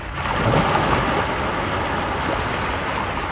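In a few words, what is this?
waves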